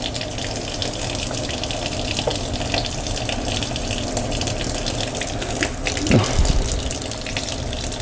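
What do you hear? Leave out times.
Kitchen tap running steadily into a sink while ají gustoso peppers are rinsed under it.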